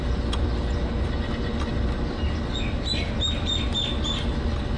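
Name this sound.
wire handling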